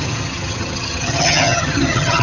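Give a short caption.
Motorcycle engine running at low speed on a rough gravel road.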